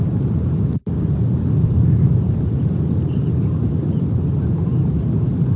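Steady low outdoor rumble, an even noise with no distinct events, with a momentary dropout about a second in.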